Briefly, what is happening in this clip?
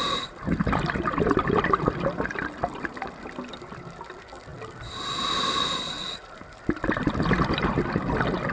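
Scuba diver breathing through a regulator underwater.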